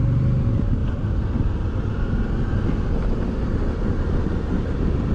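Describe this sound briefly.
Motorcycle engine running while riding along the road, a steady drone under a constant rumble.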